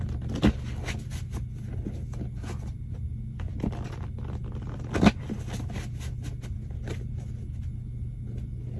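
Deck of cards being shuffled by hand: a soft, papery run of riffling clicks and rustles, with two sharper snaps, one about half a second in and one about four and a half seconds in.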